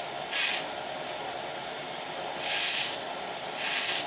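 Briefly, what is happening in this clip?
Electrolyte-soaked pad on an electro-cleaning wand sizzling against a rusty steel oil can as current flows and strips the rust. It comes in about five short hissing bursts, one each time the pad is pressed and rubbed on the metal.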